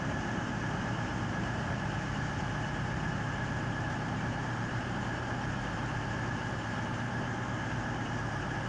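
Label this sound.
freight train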